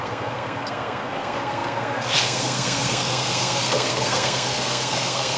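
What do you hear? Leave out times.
Scania 124L 420 truck heard from inside the cab while driving: a steady engine drone with road noise.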